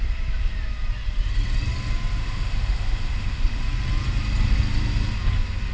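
Steady low rumble of a vehicle driving over a grass course, its engine and tyres carrying through the camera mounted on it.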